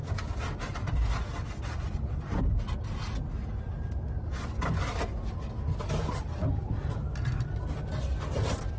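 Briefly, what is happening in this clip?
Rigid foam insulation board rubbing and scraping as pieces are handled and fitted into a metal bed frame.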